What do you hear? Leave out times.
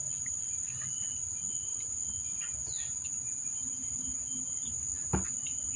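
A steady high-pitched insect chorus drones without a break.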